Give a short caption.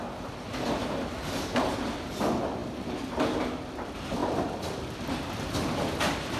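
Sawmill timber stacker running: chain and roller conveyors clatter steadily, with frequent irregular knocks as sawn softwood battens are carried and bump along the steel deck.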